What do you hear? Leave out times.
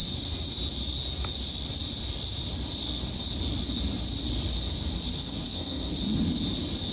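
Insects singing, a steady high-pitched continuous trill that holds unbroken throughout, with a faint low rumble coming and going underneath.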